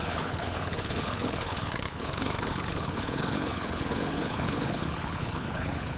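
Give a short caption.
Two-stroke KTM 250 EXC dirt bike engine running at low speed, mixed with the engines of several other enduro motorcycles riding close around it; the level stays steady throughout.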